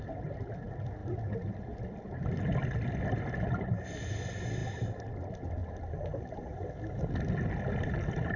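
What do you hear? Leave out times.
Scuba diver breathing through a regulator underwater.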